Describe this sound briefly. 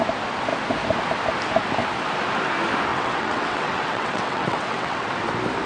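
Steady rain, an even hiss of falling water.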